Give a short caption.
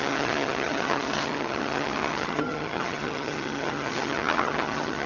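Loud, steady mechanical rattling noise.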